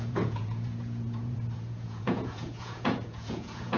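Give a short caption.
A paintbrush working acrylic paint on a stretched canvas.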